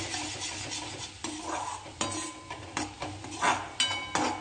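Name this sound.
frying pan stirring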